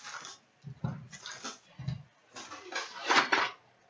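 Clear plastic shrink-wrap crinkling and a cardboard trading-card box being handled, in a few short bursts of rustling. The loudest comes a little after three seconds in.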